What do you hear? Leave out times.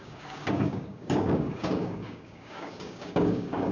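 Bare, media-blasted steel truck body panels being handled and set onto a trailer: a series of metal clanks and knocks mixed with longer scraping of metal on metal.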